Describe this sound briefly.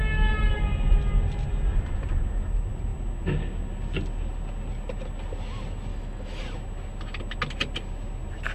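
Dashcam recording from inside a moving car.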